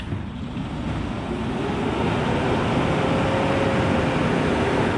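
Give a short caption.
Mack automated side-loader garbage truck: its diesel engine grows louder as it approaches, air brakes hiss as it stops, and a bin is emptied with knocks and clatter before the engine picks up again as the truck pulls away.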